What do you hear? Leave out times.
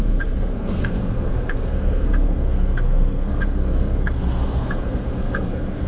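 Hino heavy truck's diesel engine running with a steady low rumble, heard from inside the cab.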